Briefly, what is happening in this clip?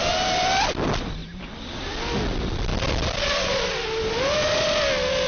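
Motor and propeller whine of an FPV model aircraft, picked up close by its onboard action camera, with wind rumbling on the microphone.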